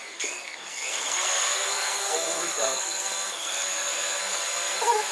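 DJI Mavic Pro quadcopter's motors spinning up with a wavering, rising and falling whine as it lifts off, then settling into a steady high-pitched propeller whine as it hovers.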